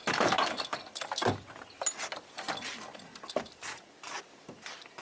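Leather cavalry saddle being handled on a wooden deck railing: irregular knocks, rustles and small clinks of its straps and metal fittings, loudest in the first second and a half, then scattered lighter clicks.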